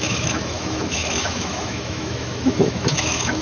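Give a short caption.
Epson L1300 inkjet printer printing, its print-head carriage sweeping back and forth along the guide rail. It is faint.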